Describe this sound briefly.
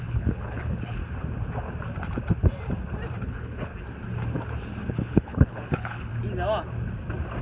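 Boat motor running steadily under wind buffeting the microphone and water washing past the hull.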